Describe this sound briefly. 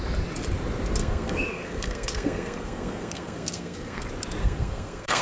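Thin metal panels of a small folding wood stove clinking and clattering as it is taken apart and folded flat.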